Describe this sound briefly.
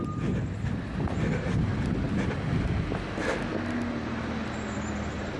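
Road traffic: a vehicle going by on the street, a steady rush of engine and tyres with a faint hum. There are a few knocks from the camera being handled.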